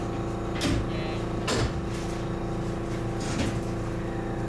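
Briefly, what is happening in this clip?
JR West 207 series electric train heard from the driver's cab: a steady electrical hum while it stands.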